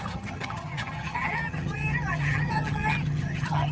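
Several people talking in the background; a little before halfway a low, steady motor drone comes in underneath the voices and keeps going.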